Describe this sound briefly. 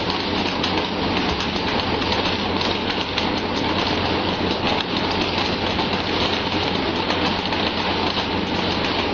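Steady loud rushing hiss of water spraying and splashing like heavy rain, from the deck sprayers that live-bait albacore boats run over the sea surface, with a low steady hum of the boat's engine beneath.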